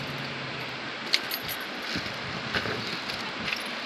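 A few light clicks and clinks, spaced about a second apart, over a steady low background hiss: small hard objects being handled.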